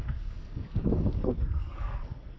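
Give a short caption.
Wind buffeting an outdoor camera microphone: a loud low rumble that surges in gusts.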